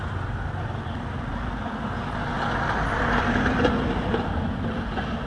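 Steady low rumble of road traffic, swelling a little near the middle.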